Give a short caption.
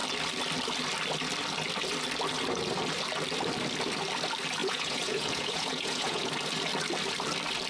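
A steady stream of running water pouring into a full plastic basin, splashing continuously.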